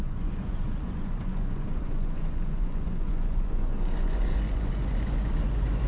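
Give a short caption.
A 1932 Ford Model B's four-cylinder engine is heard from inside the cabin while the car drives along.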